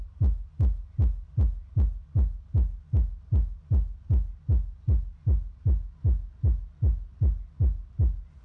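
Subwoofers loaded with Sweton 18PT1500 18-inch 1500 W drivers playing a bass test track of rapid, evenly spaced kick thumps, about two and a half a second, each thump dropping in pitch. The thumps get quieter near the end.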